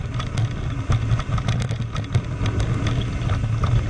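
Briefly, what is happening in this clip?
Wind rushing over a GoPro action camera's microphone as a mountain bike descends a loose gravel dirt trail, with a steady low rumble from the tyres and frequent rattling clicks and knocks from the bike jolting over rocks.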